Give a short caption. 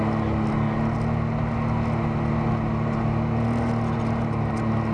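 Off-road vehicle engine running under load while driving over sand dunes, its pitch dropping and rising several times as the throttle changes, over steady wind and driving noise.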